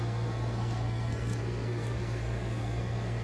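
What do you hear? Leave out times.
A steady low machine hum holding one pitch throughout, with a few faint clicks.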